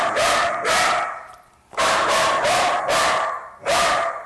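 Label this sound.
dog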